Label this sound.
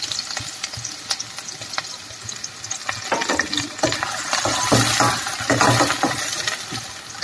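frying onions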